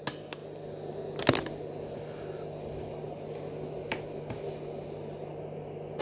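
Hands handling a small plastic action figure on a wooden desk: a few light clicks and taps, with two louder knocks about one and a half seconds in and near the end, over a steady low hum.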